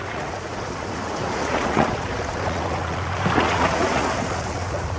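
Steady rushing noise with a low hum underneath, and a short knock about two seconds in, with a few fainter ones near four seconds.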